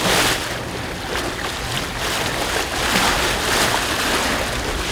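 Sea water washing and splashing along a sailing yacht's hull, in irregular surging rushes over a steady hiss.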